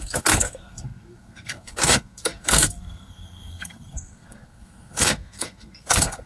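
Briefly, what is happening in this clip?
Car keys jangling and a string of sharp clicks as the ignition key is turned on and off several times. No fuel pump hum is heard behind them: the fuel pump is not kicking on.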